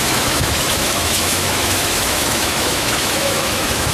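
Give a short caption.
Steady wind noise, an even hiss much like rain.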